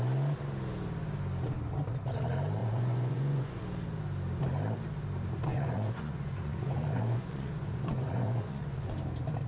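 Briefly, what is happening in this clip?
Superstock pulling tractor's diesel engine revving up and down over and over at low speed.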